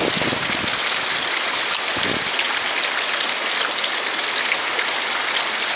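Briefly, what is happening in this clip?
Stream current rushing steadily over rock: a continuous, even sound of running water.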